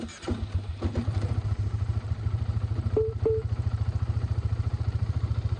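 2009 Polaris Sportsman 550 XP's single-cylinder engine catching about half a second in and then running at a steady idle, with two short beeps a little after three seconds in.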